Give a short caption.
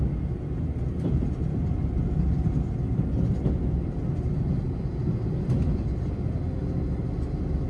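Passenger train running, heard from inside the carriage: a steady low rumble of wheels on the track.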